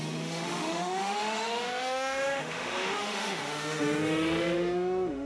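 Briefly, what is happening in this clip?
Car engine being driven hard on a track lap, its pitch climbing under acceleration and dropping sharply at each of several gear changes, with rushing wind and road noise during the first hard pull.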